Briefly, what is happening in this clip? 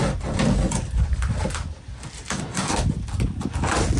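Utility knife slitting the packing tape on top of a cardboard box: a string of short scrapes and rips with small ticks, the cardboard crackling under the blade.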